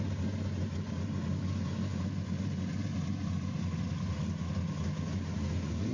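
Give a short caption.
Chevrolet Nova SS V8 running at low speed and idle, a steady deep engine rumble.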